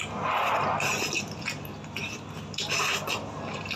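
A person slurping and chewing noodles close to the microphone: two drawn-in slurps, about half a second in and past the middle, with wet mouth clicks in between.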